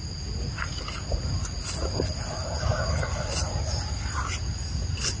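Steady high-pitched drone of insects in the forest, two constant tones over a low background rumble, with a few short clicks and rustles, the sharpest a little over one and a half seconds in.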